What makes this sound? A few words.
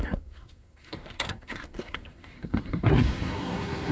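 power window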